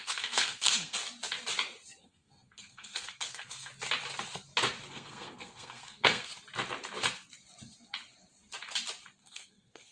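A deck of reading cards being shuffled by hand: quick runs of papery flicks and snaps as the cards slide and strike one another. It comes in bursts, with short lulls about one and a half seconds in and near the end.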